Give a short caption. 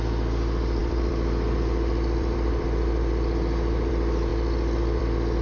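A fishing boat's engine running steadily under way, a constant loud drone with a steady hum.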